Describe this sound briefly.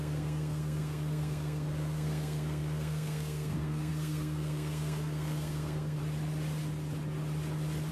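Outboard motor running at steady cruising speed with a constant deep hum, over the loud rush of water and wind buffeting the microphone.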